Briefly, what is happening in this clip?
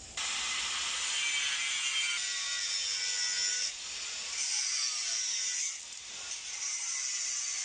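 Bus body workshop tool noise: rasping, scraping and sanding sounds in several short stretches that change abruptly from one to the next. The loudest stretches are the high hissing ones.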